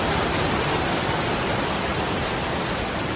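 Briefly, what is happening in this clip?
Rushing water of a waterfall and fast stream: a steady, even hiss that slowly fades.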